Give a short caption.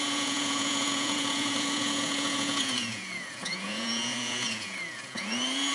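Black & Decker FusionBlade blender motor running in pulses.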